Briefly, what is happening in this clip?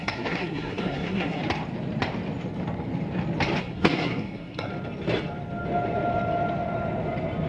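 Electric tram running on its rails, with wheels clicking and knocking over the rail joints.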